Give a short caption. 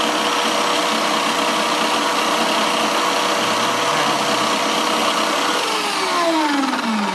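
Small diamond-wheel tile saw running free with a steady motor whine.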